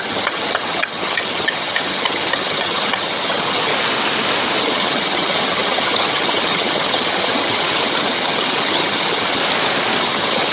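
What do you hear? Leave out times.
Steady hiss of water.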